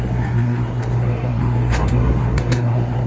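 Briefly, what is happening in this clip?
Steady low mechanical hum.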